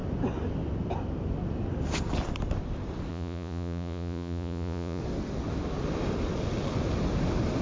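Steady wind noise on the microphone over the rush of surf below, with a few light knocks and one sharp knock about two seconds in.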